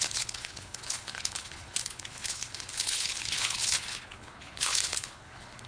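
Strip of small plastic packets of diamond-painting drills crinkling and crackling irregularly as it is handled and folded, with a short lull and then a louder crinkle about five seconds in.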